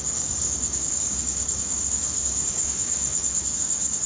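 Loud, steady chorus of insects: a shrill, high-pitched buzz with a fast, even pulse.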